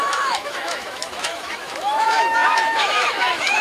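Football spectators and sideline voices shouting and cheering during a running play, many voices overlapping, with one long drawn-out shout about two seconds in.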